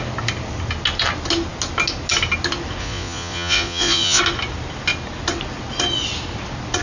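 Pump oil can being worked over an engine's exposed rocker arms and valve springs: irregular light metallic clicks and ticks, with a short hiss about six seconds in.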